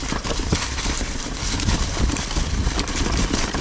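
Mountain bike riding over a dirt trail: a steady low rumble of tyres and rushing air, with a dense clatter of small knocks and rattles from the bike over bumps.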